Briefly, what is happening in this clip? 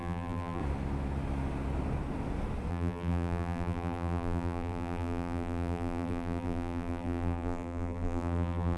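KTM Duke 390's single-cylinder engine through an aftermarket Akrapovič exhaust, running hard at road speed, its pitch rising and falling with the throttle and gear changes.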